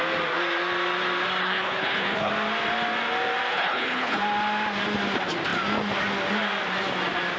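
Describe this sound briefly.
Renault Clio N3 rally car's 2.0-litre four-cylinder engine heard from inside the cabin at racing speed on a circuit lap. The engine note climbs and drops between corners, with a few brief breaks at the gear changes.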